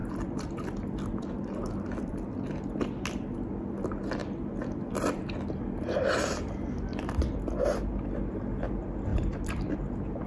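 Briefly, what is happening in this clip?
Chewing and biting on bimba sea snails and a sauce-soaked cabbage leaf, with wet mouth sounds and scattered small clicks.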